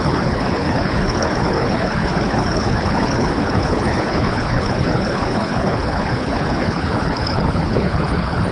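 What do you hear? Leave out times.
Steady rush of wind over an action camera's microphone on a bicycle coasting fast downhill, mixed with the noise of tyres rolling on asphalt.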